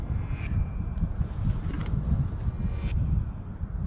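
Wind buffeting the microphone as an uneven low rumble, with two faint clicks about a second apart in the middle.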